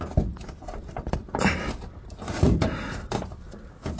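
Back cover of a Samsung UN58TU7000F TV being pushed and worked free of its retaining clips: a few scattered clicks and knocks with a short rustle, the loudest knock a little past the middle.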